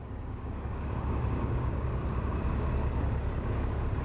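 Large coach bus running close by: a steady low engine rumble with road noise, building over the first second and then holding.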